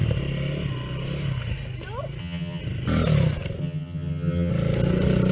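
Small dirt bike engines running, the revs easing off in the middle and picking up again toward the end.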